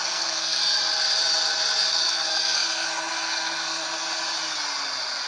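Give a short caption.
Washing-machine commutator motor driving a drill gearbox on a homemade drill press, running loudly.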